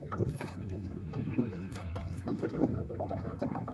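Water lapping and slapping against a boat hull with wind noise, and small scattered knocks and clicks as an angler fights a hooked fish.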